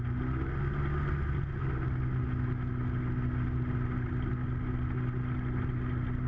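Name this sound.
aircraft engine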